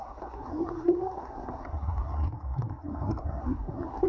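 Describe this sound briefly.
Muffled underwater noise from a submerged camera: water rushing and gurgling around it.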